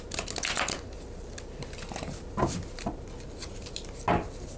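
A deck of tarot cards being shuffled and handled by hand: a few soft, short card snaps, then a single louder knock a little after four seconds in.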